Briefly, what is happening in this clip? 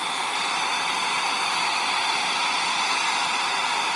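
Handheld gas torch flame hissing steadily while it heats copper fittings to sweat (solder) the joints.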